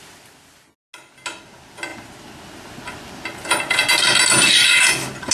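Small steel bolts and nuts clicking and clinking against aluminium mill rails: a few single clicks, then a couple of seconds of dense metallic clinking and rattling near the end.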